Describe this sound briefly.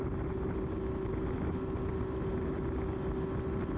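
2004 Mercury 150 EFI outboard, a two-stroke V6, running steadily at speed as the bass boat planes across the lake: one steady engine tone over a rush of wind and water.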